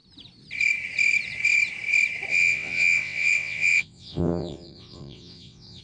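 A loud, high insect chirping, pulsing about two to three times a second for roughly three seconds and then cutting off suddenly, over a steady run of small, quick chirps. A short low sweeping sound follows near the end.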